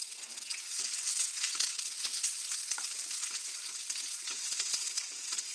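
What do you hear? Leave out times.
Chopped onions sizzling in hot butter in a non-stick frying pan, stirred with a wooden spatula.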